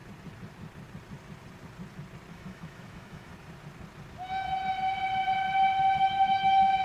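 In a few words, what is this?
steam whistle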